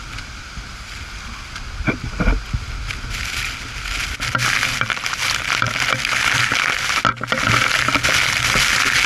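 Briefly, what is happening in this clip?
Waterfall rushing, with the thumps and jostling of a diver's gear as he walks toward it with the camera.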